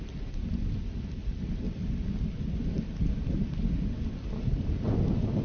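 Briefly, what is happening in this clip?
Wind buffeting the phone's microphone outdoors.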